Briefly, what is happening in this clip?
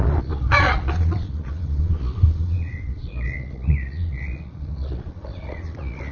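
A bird calling in a run of about eight short, high notes, each rising and falling slightly, over a low steady hum.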